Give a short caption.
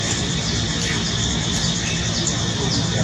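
Insects calling: a steady high buzz with a regular string of short, high chirps.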